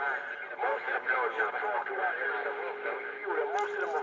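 Speech only: voices talking, thin and narrow-sounding, with a steady hum under it in the second half.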